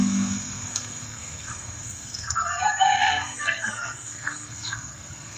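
A rooster crowing faintly, once, about two and a half seconds in.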